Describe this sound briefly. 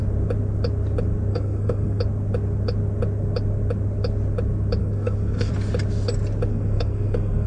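Turn-signal indicator of a stopped 2020 Chrysler Pacifica Hybrid ticking in an even, steady rhythm inside the cabin, over the low steady hum of the car's hybrid drivetrain.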